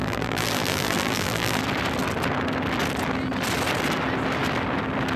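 Motorboat under way: the engine's steady hum under heavy wind buffeting the microphone.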